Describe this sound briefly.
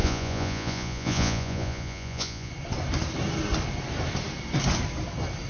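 Thermoforming machinery running: a steady low rumble and hum with a thin high tone held throughout, broken by frequent sharp metallic clanks and clicks.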